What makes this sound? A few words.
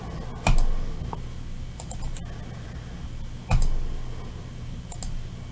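computer mouse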